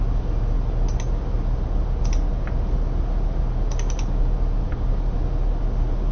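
A few sharp computer clicks, some single and some in quick clusters, about one, two and four seconds in, over a steady low hum.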